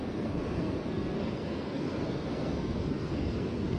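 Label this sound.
surf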